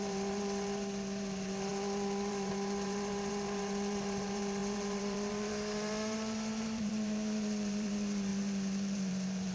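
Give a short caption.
Race car engine heard from an in-car camera.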